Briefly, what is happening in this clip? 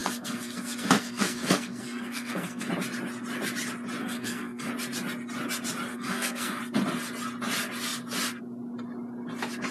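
Paintbrush scrubbing a wet coat of liquid clear and phthalo blue across a canvas, in stretches of brisk strokes with small clicks among them. A steady low hum runs underneath.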